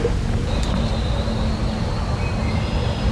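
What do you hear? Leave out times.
Outdoor ambience.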